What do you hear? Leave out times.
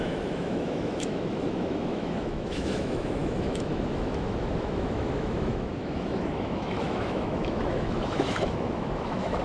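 Steady rush of a shallow river running over rocks, mixed with wind buffeting the microphone.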